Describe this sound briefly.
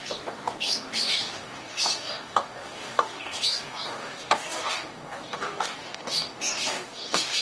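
Birds chirping in short, irregular calls, mixed with clicks and rustling.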